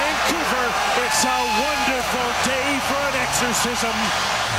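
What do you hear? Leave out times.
A hockey TV commentator talking, low in level, over steady background noise.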